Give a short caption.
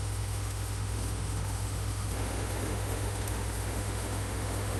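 Chicken pieces and beaten egg simmering in stock in a frying pan.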